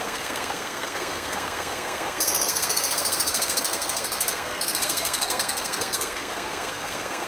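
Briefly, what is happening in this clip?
Cililin (crested jay) calls.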